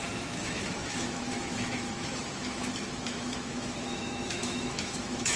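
Metal wire shopping cart being pushed across a smooth store floor, its wheels rolling with a steady crackly noise over a faint steady hum. One sharp clack stands out about five seconds in.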